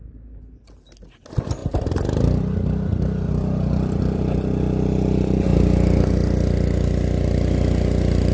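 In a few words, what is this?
pressure washer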